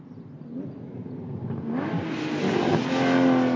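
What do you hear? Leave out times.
Porsche Boxster GTS 3.4-litre flat-six engine driven hard on a track, its pitch climbing under full throttle and dropping as it lifts off, several times over.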